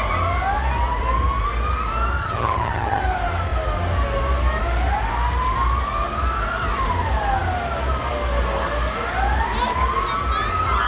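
A siren-like wail rising and falling slowly, about once every four to five seconds, over a steady low rumble.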